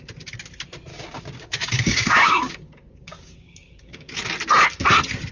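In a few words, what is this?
dog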